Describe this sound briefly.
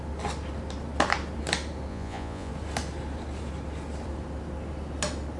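Soft kitchen handling sounds.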